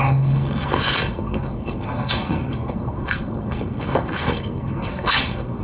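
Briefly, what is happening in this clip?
Corn on the cob being bitten and chewed close to the microphone: scattered crisp crunches and wet mouth clicks.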